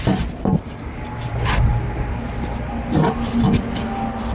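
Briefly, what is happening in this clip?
Cordless drill boring holes through a thin metal disc on a wooden table.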